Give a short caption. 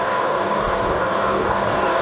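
Keihan 2600 series electric train standing at the platform, its on-board equipment giving a steady hum with several held tones.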